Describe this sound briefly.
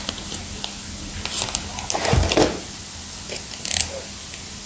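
Crinkling and rustling of a small clear plastic bag and paper packaging being handled and opened, in two bursts, with a few light knocks in between.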